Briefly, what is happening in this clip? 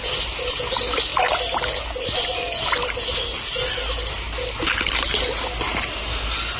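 Thick muddy water sloshing and splashing as a man wades and gropes through it by hand.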